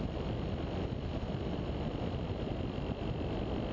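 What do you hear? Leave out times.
Steady wind rush and buffeting on the microphone of a GoPro carried by an Easystar II RC plane in flight.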